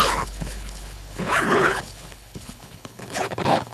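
A suitcase zipper being pulled open in several short strokes: one at the start, one about one and a half seconds in, and a weaker one near the end.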